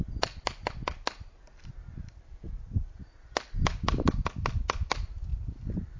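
Sharp knocks of a round birch billet striking a hatchet head set in a birch pole, in two quick runs: about five blows around half a second in, then about seven more from about three and a half seconds in.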